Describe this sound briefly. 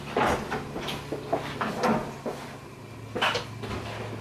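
Pastry brush and utensils clinking and scraping against a stainless steel mixing bowl and a roasting pan while glaze is brushed onto meatloaf.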